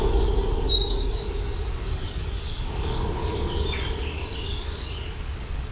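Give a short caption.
Birds chirping in short repeated phrases over a steady low outdoor rumble that swells and eases several times.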